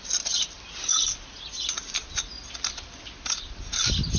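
Thin steel trim rings handled on a concrete slab: scattered light metallic clicks and taps, a few with a brief ring, as the rings are picked up and shifted, with a low rumble near the end.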